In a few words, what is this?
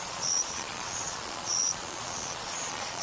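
insect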